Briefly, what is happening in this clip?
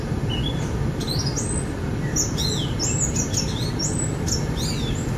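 Several small birds chirping, many short high calls bending up and down and scattered all through, over a steady low rumble.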